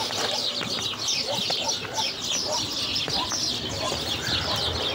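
A faint chorus of many small birds, with short high chirps packed close together and repeating throughout. A few sharp clicks cut through it.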